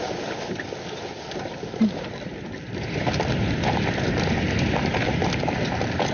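A horse-drawn carriage on the move: hooves clopping over a steady rumble, louder from about two and a half seconds in.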